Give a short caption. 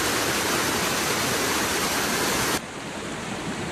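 Waterfall pouring, a steady rush of falling water.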